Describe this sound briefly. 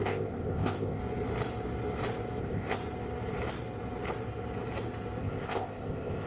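A 3/4-inch Coromat F25 stick electrode burning at about 1,000 amps DC.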